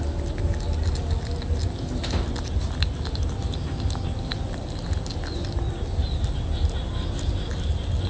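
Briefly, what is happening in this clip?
Close-miked kitten chewing small boiled fish, with irregular small wet clicks and smacks of its mouth. A steady low hum and a faint high whine run underneath.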